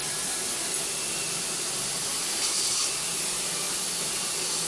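Dental surgical suction hissing steadily, with two brief louder bursts of hiss: one nearly three seconds in and one at the end.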